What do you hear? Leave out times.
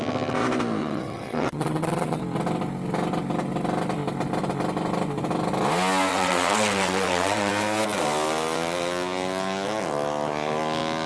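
Drag-racing motorcycle engines at full throttle. One bike launches and accelerates away.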